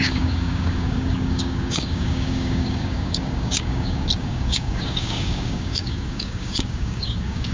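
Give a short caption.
A large dog nosing through tall grass for treats.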